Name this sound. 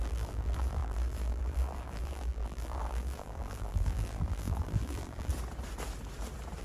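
vehicle engine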